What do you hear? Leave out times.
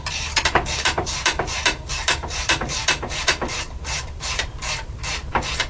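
Hand ratchet wrench clicking in runs as bolts are turned during assembly.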